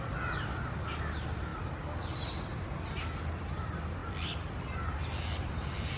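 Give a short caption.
Ring-necked parakeet chicks begging with harsh, repeated calls while the adult feeds them beak to beak.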